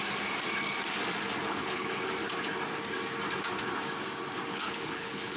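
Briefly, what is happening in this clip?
A Fendt tractor pulling a CLAAS large square baler through hay.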